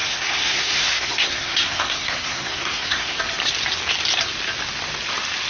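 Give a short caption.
Food sizzling and frying in a pan.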